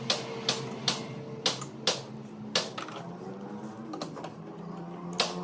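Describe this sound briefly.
A series of sharp clicks at irregular intervals, some in quick runs, over soft sustained tones that swell and fade.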